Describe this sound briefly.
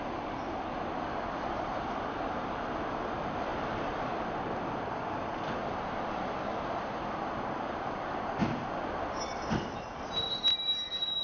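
Passenger coaches rolling slowly along a station platform.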